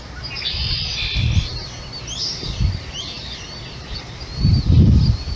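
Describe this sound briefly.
Many birds chirping and twittering in short, high calls.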